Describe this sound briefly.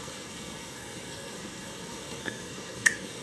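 Bacon sizzling quietly under a wooden wok lid, with two sharp pops.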